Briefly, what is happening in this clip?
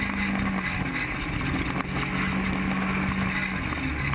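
Polaris RZR 1000 side-by-side's engine heard from onboard while driving sandy trails, running under changing throttle, its drone stepping up and down in pitch.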